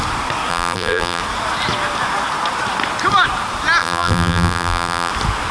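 A football struck once with a sharp thud just after the start, then short shouted calls from players across the pitch over a low outdoor rumble.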